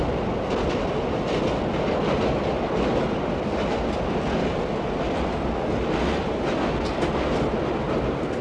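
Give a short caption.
Subway train running along the track: a steady rumble with the wheels clacking over rail joints at irregular intervals.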